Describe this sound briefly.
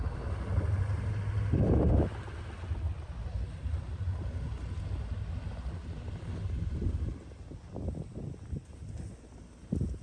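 Heavy-duty Chevrolet Silverado 2500HD pickup fitted with a V-plow, its engine rumbling as it pulls away through deep snow.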